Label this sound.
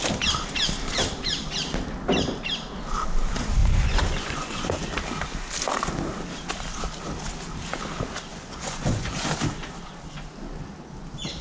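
bird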